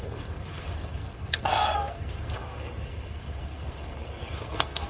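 A short slurp of hot ramen broth from a steel bowl about two seconds in, with a few faint clicks over a steady low hum.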